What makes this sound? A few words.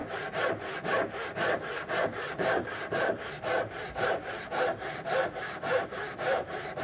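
handsaw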